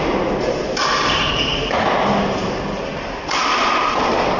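Badminton doubles rally: several sharp racket hits on the shuttlecock and thuds of players' feet on the court, over a background of voices.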